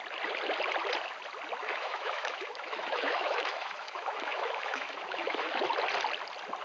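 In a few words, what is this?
water splashing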